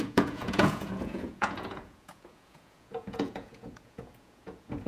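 Cordless drill-driver taking screws out of a wooden kitchen cabinet in short runs, among sharp wooden knocks and clunks, most of them in the first two seconds.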